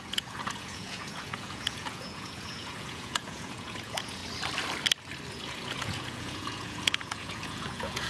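Water trickling in a catfish pond that is being drained, with scattered sharp little splashes from young catfish crowding at the surface.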